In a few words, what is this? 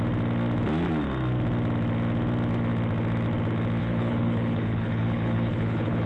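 model airplane engine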